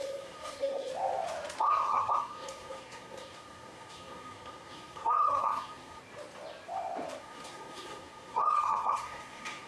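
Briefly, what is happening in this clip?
Zebra dove (perkutut) cooing.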